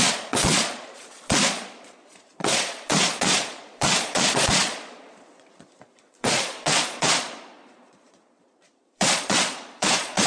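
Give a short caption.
Semi-automatic rifle fire from an AK-pattern rifle: several dozen shots in quick pairs and short strings, each a sharp crack with a brief echoing tail.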